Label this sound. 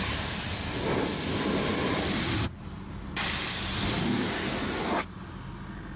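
spray gun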